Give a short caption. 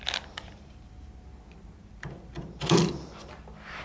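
Small metal clicks and knocks as a steel door hinge is handled on a door edge and scored around with a knife.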